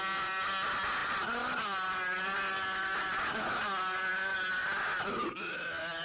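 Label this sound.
scream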